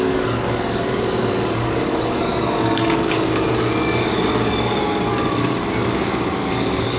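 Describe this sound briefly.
Parker-Majestic internal grinder running with its table traversing under power stroke: a steady motor hum.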